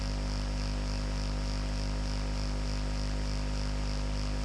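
Steady electrical mains hum, a low drone with evenly spaced overtones. A faint high buzz pulses several times a second over it.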